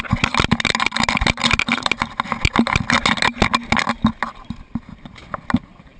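A GoPro HERO2 strapped to a moving dog, rattling and knocking rapidly and irregularly as its mount jostles. After about four and a half seconds it thins out to a few scattered knocks.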